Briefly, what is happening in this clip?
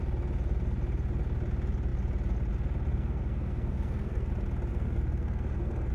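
Car engine and road noise while driving, a steady low drone that holds even throughout.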